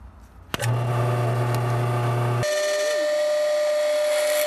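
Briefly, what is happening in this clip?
A few faint clicks.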